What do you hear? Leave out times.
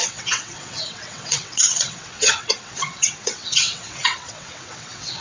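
Close-up eating sounds: chewing and wet mouth noises, with irregular sharp clicks and crunches scattered throughout.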